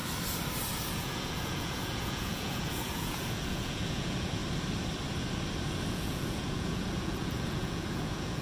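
Pacific Ocean surf breaking on a wide sandy beach: a steady, unbroken wash of distant breakers with no single wave standing out.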